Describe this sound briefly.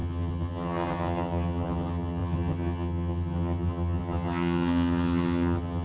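Dirt bike engine revving hard, its pitch rising and falling again and again as the throttle is opened and shut through the turns.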